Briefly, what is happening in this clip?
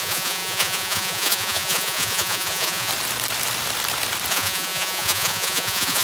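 Rain falling on broad leafy undergrowth.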